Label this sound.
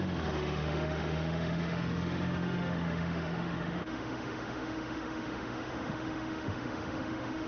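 van engine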